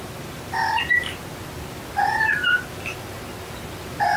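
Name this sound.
kitten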